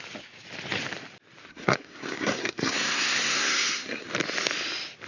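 Waterproof nylon fabric rustling and crinkling as over-trousers are pulled on and the bivy bag and gear are handled, with scattered small clicks and a denser stretch of rustling near the middle.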